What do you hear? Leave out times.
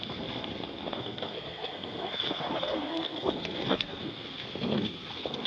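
Wind buffeting the microphone, with water rushing and splashing against the hull of a Hobie Tandem Island sailing kayak under way.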